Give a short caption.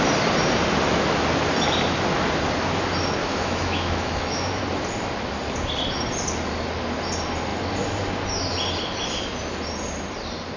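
Forest ambience: a steady rushing stream fades in and later slowly fades out.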